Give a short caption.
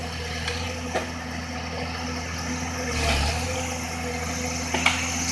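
Timberjack forestry harvester working: its diesel engine runs steadily, while the boom and harvester head's hydraulics load it in a string of short surges about a dozen times.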